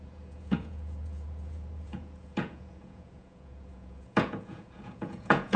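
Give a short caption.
Hands working a picture frame and foam brush on a wooden side table.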